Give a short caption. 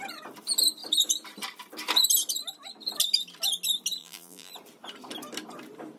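German Shepherd puppy squealing and whimpering in high, sliding cries while water is poured over it at bath time, with splashing on the wet tiles.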